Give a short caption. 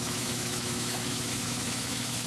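Thick slabs of pork belly sizzling steadily in a nonstick frying pan, with a few faint pops of spitting fat over a steady low hum.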